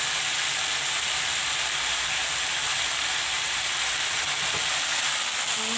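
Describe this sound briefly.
Cauliflower and potatoes sizzling as they fry in a pan: a steady hiss.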